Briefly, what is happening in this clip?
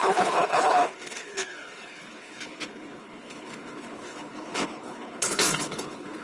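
Router in a router table cutting a circle through half-inch plywood as the piece is turned on a pivot pin.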